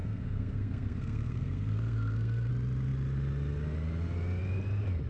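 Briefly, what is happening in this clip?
Kawasaki Z900's inline-four engine running hard on the road, its note rising under throttle and dropping back several times, with wind rushing over the microphone.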